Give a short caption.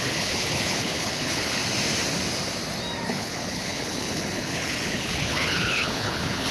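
Surf breaking and washing steadily onto a sandy beach.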